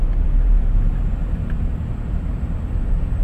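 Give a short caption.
Steady low rumble of a car's engine and tyres heard from inside the cabin while driving.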